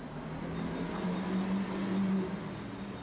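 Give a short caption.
Lamborghini Sián FKP 37's naturally aspirated V12 running at low revs as the car creeps along in a concrete parking garage, the steady note swelling and easing a little.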